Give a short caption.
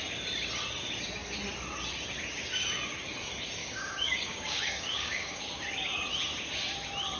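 Forest ambience: insects buzzing steadily at a high pitch.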